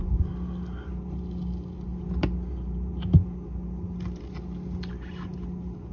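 A silicone spatula is pressed into and cuts through a soft egg whose shell has been dissolved in 4 molar nitric acid, leaving only the membrane and a cooked white. The cutting is faint and soft, with two short sharp clicks near the middle, over a steady low hum.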